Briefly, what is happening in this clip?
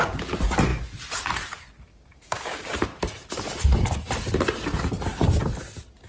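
Hands handling paper and card: a folded glossy poster and cardboard album packaging rustling and sliding on and off.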